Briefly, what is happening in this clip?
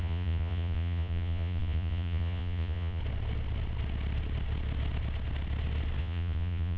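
A Cessna 152's four-cylinder Lycoming engine and propeller running steadily at low power, heard from inside the cockpit.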